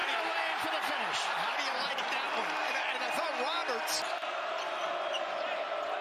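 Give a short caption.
Basketball bouncing on a hardwood court over a steady arena crowd.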